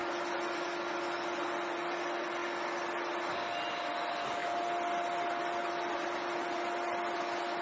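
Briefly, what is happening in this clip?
A 30-ton CNC busbar machine running with a steady hum and hiss.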